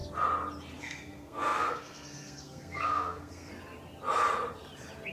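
A woman's forceful exhalations of exertion during a core workout, one short breath about every second and a quarter, five in all.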